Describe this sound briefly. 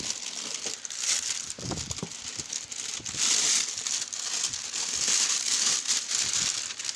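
Plastic wrapping sheet rustling and crinkling in swells as it is pulled and handled, with cardboard box flaps rubbing and a few dull knocks.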